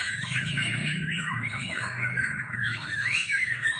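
Several white-rumped shamas (murai batu) singing at once from their hanging cages: a dense stream of overlapping, rapidly changing whistles and chirps, over a steady low hum.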